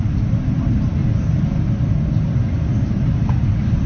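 Steady, loud low rumble inside the cabin of a Boeing 787-9 on approach: engine and airflow noise heard from a window seat beside the GEnx-1B engine.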